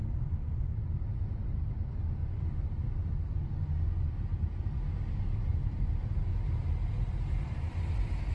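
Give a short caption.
Car driving on city streets, heard from inside the cabin: a steady low rumble of engine and road noise.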